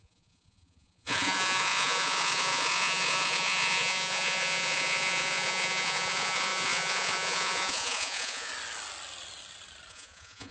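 Electric jigsaw cutting through a wooden pallet slat. The saw starts abruptly about a second in and runs steadily for about six and a half seconds, then dies away over the last few seconds.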